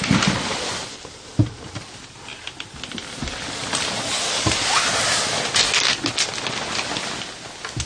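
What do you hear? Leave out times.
Scattered knocks and sharp clicks with stretches of rustling, the sound of someone moving about and handling things in a cluttered room.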